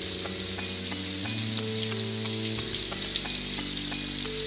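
Boiled baby potatoes frying in hot mustard oil in a kadai, sizzling steadily with many small crackles.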